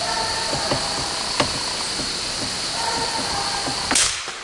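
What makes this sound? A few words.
rifle shot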